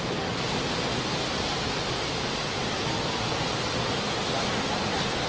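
Heavy rain pouring down in a steady, loud hiss, heard from under a canopy tent.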